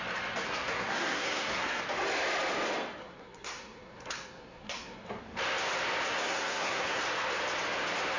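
Tridyne F-206 automatic packaging machine running: a dense mechanical clatter over a steady motor hum. The clatter drops away for about two and a half seconds in the middle, where a few separate clattering bursts come through, then returns at full level.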